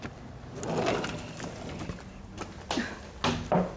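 Soft low call about a second in, then two sharp knocks near the end as a sliding patio door is handled on the way indoors.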